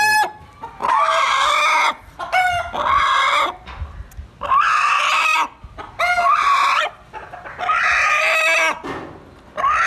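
A black chicken held down by hands giving loud, repeated squawking calls, about seven in a row, each about a second long with short pauses between.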